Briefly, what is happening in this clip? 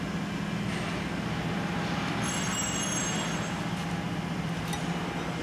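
Steady low hum of workshop machinery.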